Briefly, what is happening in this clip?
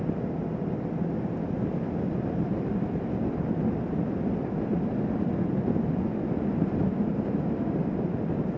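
A Kawasaki Vulcan S 650's parallel-twin engine running at a steady highway cruise under a constant rush of wind on the microphone.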